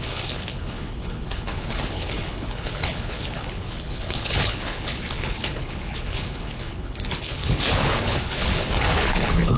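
Black plastic garbage bag rustling and crinkling as it is handled and its drawstring pulled closed, in short irregular bursts, loudest about seven and a half seconds in.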